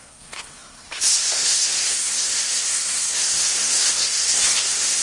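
Garden hose spray nozzle spraying water onto a boat's hull and trailer: a steady hiss that starts about half a second in.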